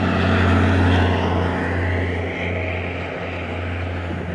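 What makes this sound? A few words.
train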